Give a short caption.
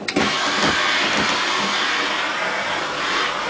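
Tefal Effectis GV6720 steam generator iron releasing a continuous jet of high-pressure steam: a steady loud hiss.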